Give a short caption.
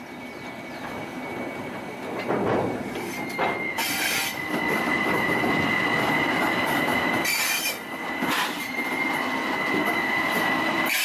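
Stadler electric rack locomotives rolling slowly along yard track. The wheels squeal in a steady high tone through most of the passage, with scattered clanks as the wheels cross rail joints.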